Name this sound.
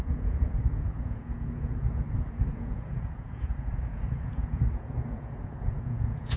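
ambient noise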